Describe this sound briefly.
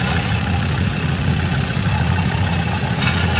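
Land Rover Discovery's engine idling steadily as the 4x4 crawls slowly down a rock ledge, with a few short clicks and rattles from the vehicle, which are normal on this car.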